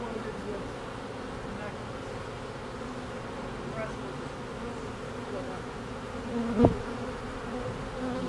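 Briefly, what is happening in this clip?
A swarm of honey bees humming steadily as they crowd a hive entrance, a newly caught swarm being coaxed into the box.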